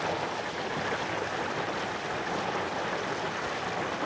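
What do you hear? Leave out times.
Shallow rocky creek rushing over stones: a steady hiss of fast-flowing water.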